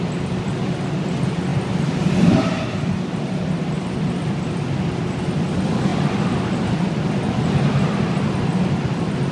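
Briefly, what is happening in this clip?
Engines of a queue of classic Volkswagen buses idling and creeping forward, a steady low hum.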